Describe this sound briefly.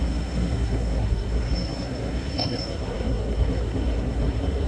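Steady low rumble of city traffic.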